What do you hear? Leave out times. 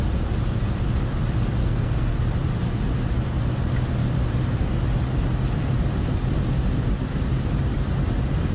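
A moving car's engine and tyre noise: a steady low drone over an even road rumble.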